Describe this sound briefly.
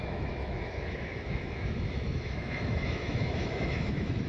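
Boeing 737-500's twin CFM56-3 turbofan engines on landing approach.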